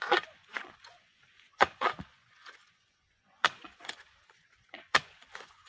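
Sharp chopping blows of a harvesting tool cutting into the stalks of a young oil palm's fronds and fruit bunches. The blows fall singly or in quick runs of two or three, about ten in all, with short pauses between.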